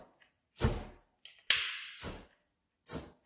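Hand pump spray bottle of alcohol with dissolved sodium chloride squirted in short puffs through a lighter flame: about six sharp hissing spray bursts, the loudest about one and a half seconds in, trailing a longer hiss.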